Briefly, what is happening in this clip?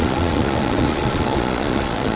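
Steady machine hum and air noise, with a faint steady tone above it.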